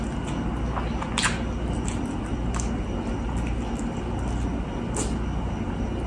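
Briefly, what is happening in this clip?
Close-miked chewing of food, with irregular wet mouth clicks and smacks, over a low steady hum.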